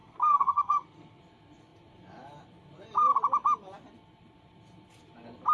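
Zebra dove (local perkutut) singing: a short phrase of four quick, rolling coos, repeated three times about every two and a half seconds, the third starting near the end. Fainter, lower calls sound between the phrases.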